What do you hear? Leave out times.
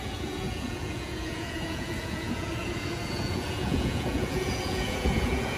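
JR Keiyo Line electric commuter trains moving slowly along the tracks, with wheels squealing in several thin high tones over the rumble of wheels on rail.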